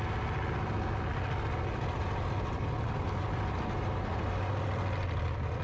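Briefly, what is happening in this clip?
Race jet boat's engine running hard at high revs over a rushing noise.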